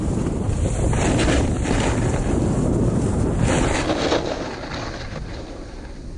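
Wind buffeting the camera microphone as a snowboard rides through powder, with broad swishes of the board hissing through the snow on the turns. It goes quieter for a couple of seconds about four seconds in.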